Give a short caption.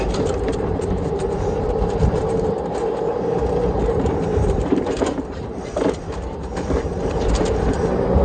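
Club Car golf cart running along.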